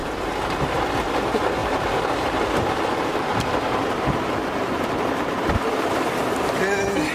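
Heavy rain falling steadily, heard from inside a pickup truck's cab as it beats on the roof and windshield.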